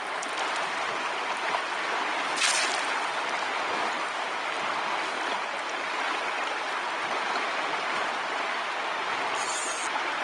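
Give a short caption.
Steady rush of a flowing river.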